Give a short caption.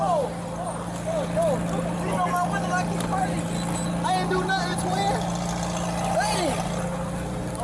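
Indistinct voices of people talking and calling out over a steady low hum of idling vehicles.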